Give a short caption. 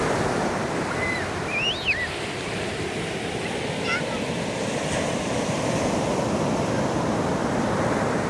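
Ocean waves breaking and washing up a sandy beach.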